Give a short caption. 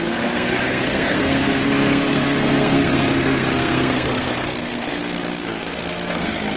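Sachs KM3 110 cc Wankel rotary engine on a Wolf lawnmower running while cutting grass, its pitch dipping and rising again several times.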